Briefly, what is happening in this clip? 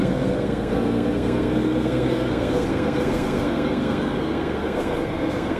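Mercedes-Benz Citaro C2 G articulated bus with a ZF Ecolife automatic gearbox, running steadily at a low level.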